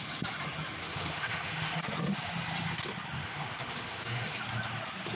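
A low, steady background rumble with a few scattered light knocks and clicks, and one louder thump about two seconds in.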